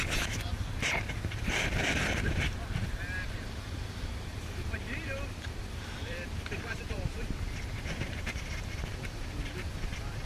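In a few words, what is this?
camera handling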